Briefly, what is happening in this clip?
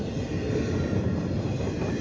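Union Pacific double-stack intermodal freight cars rolling past close by: a steady rumble of steel wheels on the rails.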